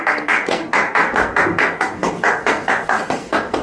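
Hands clapping in a steady, quick, even rhythm of about five or six claps a second, applauding the next speaker as he is called up.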